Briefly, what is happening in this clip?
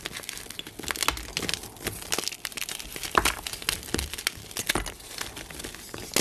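Blocks of plain gym chalk crushed and crumbled by bare hands into loose powder: a dense, continuous run of dry crunches and crackles.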